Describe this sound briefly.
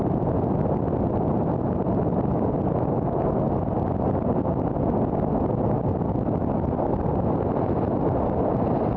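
Car driving: steady road and engine noise.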